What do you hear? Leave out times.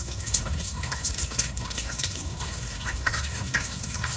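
Ice melting off the eaves and trees in a thaw, dripping steadily: many irregular drips and splats landing close by, over a steady low rumble. Faint rising and falling whistles come and go a few times.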